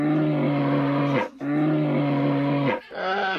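Two long, deep, bear-like roars, each held steady for about a second and a half, then a shorter call whose pitch wavers near the end.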